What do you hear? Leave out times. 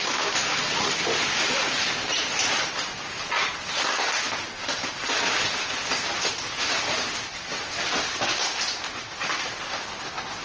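Bubble wrap being handled and pulled off a long wrapped part: steady crinkling and rustling of plastic, with sharper, louder crackles every so often.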